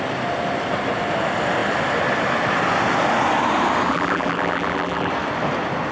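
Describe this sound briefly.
City street traffic noise.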